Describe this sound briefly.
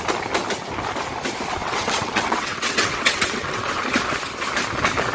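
Brahmaputra Express passenger train running at speed, heard from an open carriage doorway: a steady rumble and clatter of steel wheels on the rails, full of quick irregular clicks.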